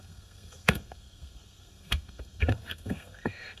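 Latch of a boat's deck locker hatch clicking open with one sharp click, followed by a few softer knocks as the lid is lifted.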